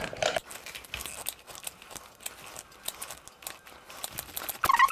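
Repeated clicks from a hand-pumped plastic batter dispenser as its trigger is pressed and the plunger pushes cake batter out into a metal mini-muffin pan. The clicks come quickly at first, then more sparsely, with a brief louder sound near the end.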